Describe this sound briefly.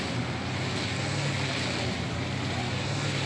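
Steady open-air rushing noise, like wind on the microphone.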